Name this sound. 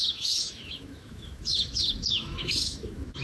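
chickens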